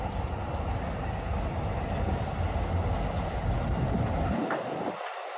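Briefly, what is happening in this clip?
Electric commuter train running along the rails at a station, a steady rumble of wheels and motors.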